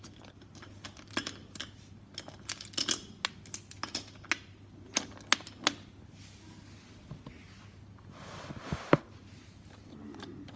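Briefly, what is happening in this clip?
Wooden toy trains handled on wooden track: a scatter of sharp clicks and knocks as engines and cars are set down and knocked together.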